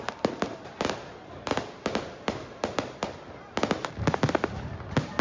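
Aerial fireworks bursting in a steady string of irregular bangs and crackles, with a dense flurry of reports about three and a half to four and a half seconds in.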